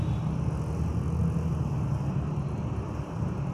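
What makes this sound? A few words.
vehicle noise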